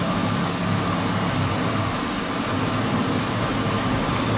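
Steady mechanical background rumble with an even hiss above it.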